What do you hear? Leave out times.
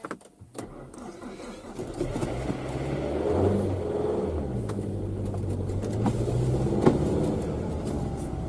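Car driving, heard from inside the cabin.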